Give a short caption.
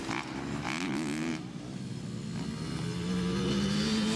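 ATV engine revving up and down as it is ridden around a dirt track, its pitch rising and falling with the throttle.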